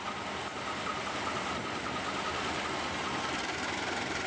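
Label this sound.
locomotive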